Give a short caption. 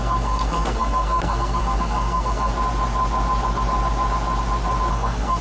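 Steady recording noise.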